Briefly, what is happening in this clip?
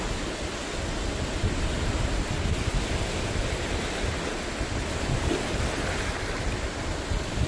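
Small lake waves breaking and washing over a boulder shoreline.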